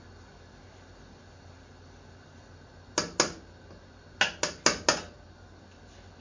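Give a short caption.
Utensils and cookware clicking and knocking in short sharp strikes.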